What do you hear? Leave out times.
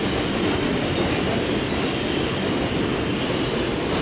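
New York City Subway 4 train running, heard from inside the car: a steady rumble of the train on the track.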